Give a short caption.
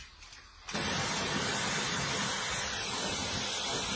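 Hair dryer blowing with a steady rush of air.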